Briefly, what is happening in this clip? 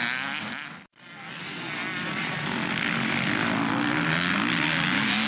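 Motocross dirt bike engines revving up and down as they ride past on a dirt track, the pitch rising and falling with the throttle.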